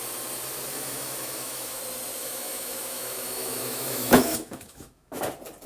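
Parrot AR.Drone 2.0 quadcopter's four rotors buzzing steadily, cut off about four seconds in by a loud crash, the drone hitting something. Scattered clatter and a second loud thump follow just before the end.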